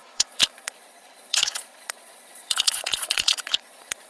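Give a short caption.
Lip gloss tubes clicking and clattering as hands handle them and set them into the slots of a plastic drawer organizer.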